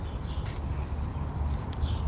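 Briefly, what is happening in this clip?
Outdoor garden ambience: a steady low rumble on the phone microphone, with scattered light clicks and a few short bird chirps.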